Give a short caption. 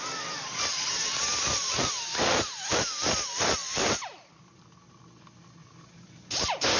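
Pneumatic hand tool running in short trigger pulses: a wavering motor whine over the hiss of exhaust air.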